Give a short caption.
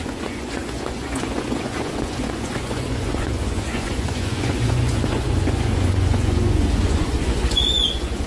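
Steady rain falling on wet pavement.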